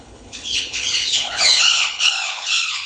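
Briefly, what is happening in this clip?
Parrots in an opened nest box calling.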